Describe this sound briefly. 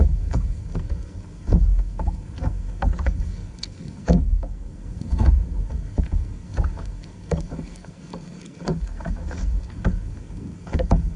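Small waves lapping and slapping against a kayak's hull in irregular knocks.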